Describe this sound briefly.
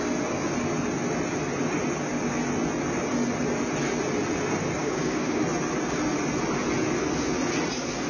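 Stainless steel shampoo blending tank with its wall-scraping agitator running: a loud, steady mechanical whir.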